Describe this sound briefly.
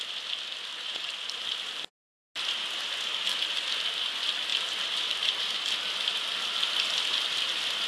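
Torrential rain pouring down in a cloudburst, a steady, even hiss.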